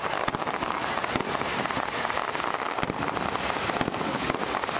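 Aerial fireworks going off in quick succession: a dense continuous crackling with several louder bangs from bursting shells.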